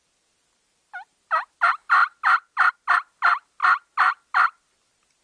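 Turkey yelping: a run of about ten evenly spaced yelps, roughly three a second, starting about a second in, the first one softer.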